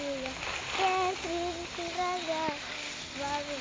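A child's voice singing wordless held notes, several in a row stepping up and down in pitch, with a low rumble underneath during the first half.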